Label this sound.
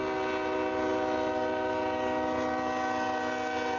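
freight train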